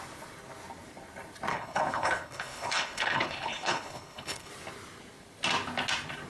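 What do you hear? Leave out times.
Bottom bracket press tool being slackened off by hand.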